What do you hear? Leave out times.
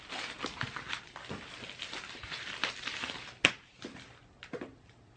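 Packaging and cardboard rustling and crinkling as a freshly opened shipping box is unpacked by hand.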